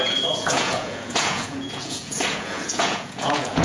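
Electric fencing scoring box giving a steady high-pitched tone that signals a touch, cutting off suddenly about half a second in. After it come scattered sharp taps and thumps from the fencers' feet and blades on the piste, and near the end spectators call out "oh" several times.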